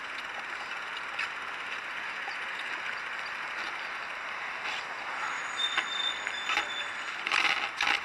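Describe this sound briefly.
Steady hiss of city street traffic and road noise.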